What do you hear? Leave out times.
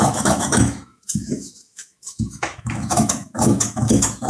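Large fabric shears cutting through cotton fabric on a cloth-covered table, long rough crunching cuts with the blades scraping along the tabletop.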